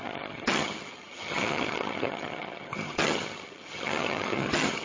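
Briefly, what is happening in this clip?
Multi-shot skyshot aerial fireworks cake firing.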